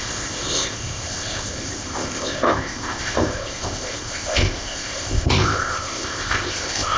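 Steady hiss of water running from a tap, with a few short knocks, the loudest about five and a half seconds in.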